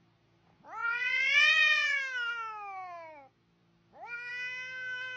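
A domestic cat meowing: two long, drawn-out meows, the first starting about half a second in and rising then falling in pitch, the second beginning past halfway through and sliding slowly down.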